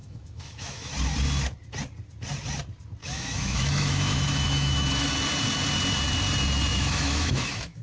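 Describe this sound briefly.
Cordless drill boring into the butt end of an axe handle: a few short bursts.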